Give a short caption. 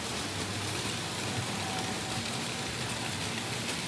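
Märklin H0 model trains running on metal M-track, their wheels rattling steadily over the rails and points.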